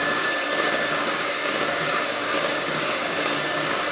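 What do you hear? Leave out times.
Electric hand mixer running steadily with a thin whine, whipping egg whites as they begin to stiffen.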